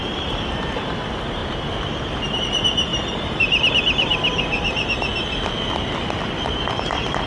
United States Minor Outlying Islands - Laysan albatross dancing ...
Laysan albatross dancing ... Sand Island ... Midway Atoll ... calls and bill clapperings ... open Sony ECM 959 one point stereo mic to Sony Minidisk ... warm ... sunny ... blustery morning ...